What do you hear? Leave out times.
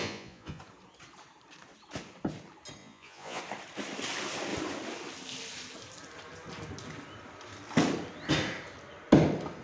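Butcher's cleaver chopping beef bone on a wooden log chopping block.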